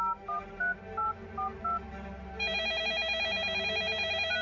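Telephone keypad tones: six short two-tone beeps as a number is dialed, then about two seconds of a warbling phone ring, with one more short beep near the end.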